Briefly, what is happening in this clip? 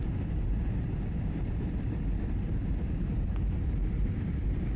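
Cabin noise of an Airbus A320-family airliner landing: a loud, steady low roar of engines and rushing air.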